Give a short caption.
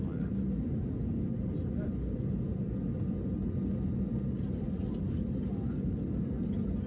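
Steady low rumble of an airliner's engines heard inside the passenger cabin, with the aircraft stopped on the taxiway and the engines at idle. Faint indistinct voices sit underneath.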